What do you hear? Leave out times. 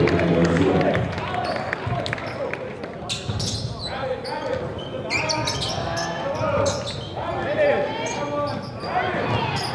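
Live basketball game in a gym: a basketball being dribbled on the hardwood court, under a steady din of players' and spectators' voices calling and shouting over each other.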